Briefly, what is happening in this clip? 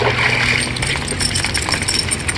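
A small dog paddling in a swimming pool, the water sloshing and gurgling, over a steady low rumble.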